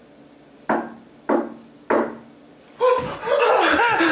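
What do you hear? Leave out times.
Knocking on a glass patio door.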